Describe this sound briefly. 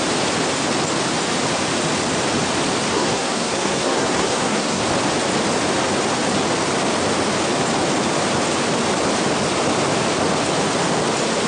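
Hail and heavy rain pouring down in a thunderstorm onto standing water: a dense, steady hiss.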